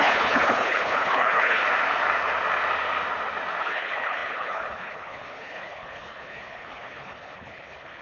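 Road traffic: a vehicle passing close by with a rush of tyre and engine noise, loudest at the start and fading away over the next several seconds.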